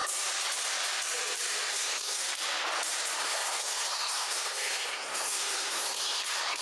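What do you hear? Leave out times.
Airsoft gunfire: a dense run of sharp snapping shots from airsoft guns, fired in rapid bursts with only brief pauses.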